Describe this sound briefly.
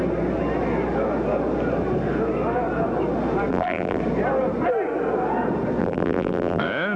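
Arena crowd noise: many voices shouting and chattering at once over a steady low hum.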